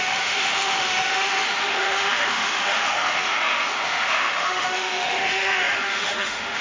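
Several two-stroke 250cc Grand Prix racing motorcycles wailing around the circuit at race speed. Their high, overlapping engine notes rise and fall as the riders change gear and pass.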